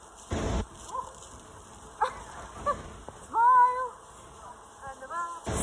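A woman's voice making brief wordless sounds, one held for about half a second just past the middle, with two short bursts of noise, one near the start and one at the end.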